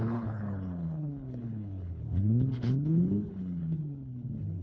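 A car engine revving up and falling back again and again as the sedan spins its wheels and slides on snow. A few short clicks come about three seconds in.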